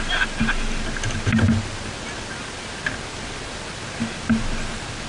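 A few separate hollow knocks and clicks as kayaks and paddles bump together, with the sharpest ones about a second in and near the end.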